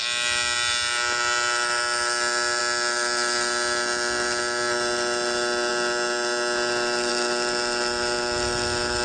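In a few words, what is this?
TIG welder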